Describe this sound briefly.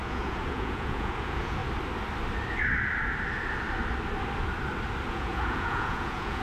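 Water rushing through an enclosed tube water slide as a rider slides down it, a steady loud rushing with a deep rumble.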